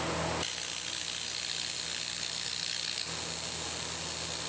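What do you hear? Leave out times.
AC TIG welding arc from a Miller Syncrowave 250 on aluminum while tacking a can together.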